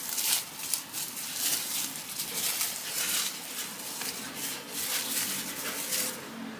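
Plastic cling film crinkling and rustling as it is peeled off a log of almond paste, in a run of uneven crackles that stops about six seconds in.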